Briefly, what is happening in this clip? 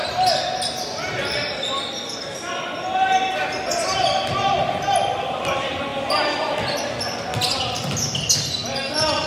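Basketball game sounds in a large gym: a ball bouncing again and again on the hardwood court, mixed with players' and spectators' indistinct shouts and chatter, echoing in the hall.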